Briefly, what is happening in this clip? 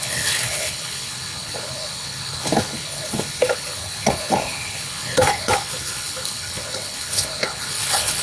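Small plastic food packets being handled and opened, rustling and crinkling, with scattered sharp clicks and knocks.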